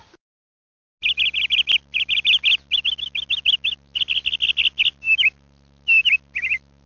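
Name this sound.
bird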